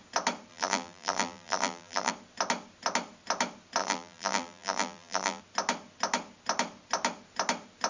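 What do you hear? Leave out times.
Chest compressions on an adult CPR training manikin, a set of thirty.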